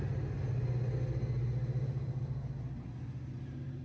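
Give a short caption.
Metra diesel commuter-train locomotive engine running, with a couple of brief high air hisses.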